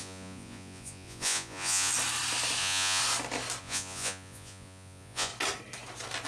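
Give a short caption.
Scissors cutting through plastic wrap on a styrofoam box: irregular crinkling and rustling of the plastic, hands rubbing and shifting the foam box, and a few sharp clicks.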